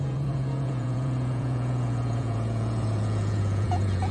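Heavy truck engine running steadily at a low, even hum, then cutting off near the end. A few short rising chirps sound just before it stops.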